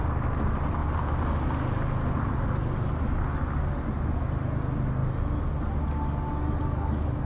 C. Francisco I. Madero, Centro, León, Gto., Mexico - En las mesas de la parte de afuera de la nevería Santa Clara.
At the tables outside the Santa Clara ice cream parlor.
I made this recording on march 29th, 2022, at 6:14 p.m.
I used a Tascam DR-05X with its built-in microphones and a Tascam WS-11 windshield.
Original Recording:
Type: Stereo
Esta grabación la hice el 29 de marzo de 2022 a las 18:14 horas.
Guanajuato, México